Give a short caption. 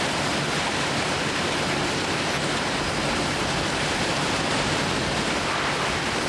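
Steady, even roar of packaging-line machinery and conveyors, with no distinct knocks.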